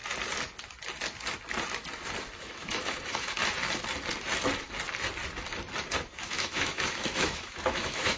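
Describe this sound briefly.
Plastic poly mailer crinkling and crackling irregularly as a rolled-up jacket is pushed into it and the bag is squeezed flat.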